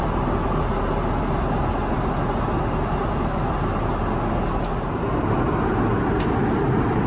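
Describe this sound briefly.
Steady in-flight cabin noise of an Airbus A330-900neo: the even rush of airflow and engine drone heard from the seat.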